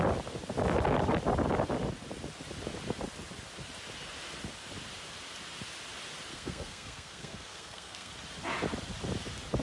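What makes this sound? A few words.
wind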